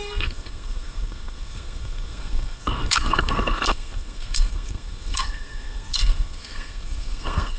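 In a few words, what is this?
metal detector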